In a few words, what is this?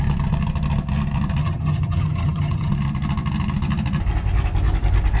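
V8 engine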